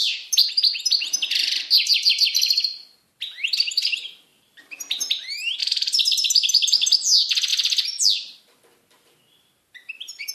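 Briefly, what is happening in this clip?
European goldfinch singing.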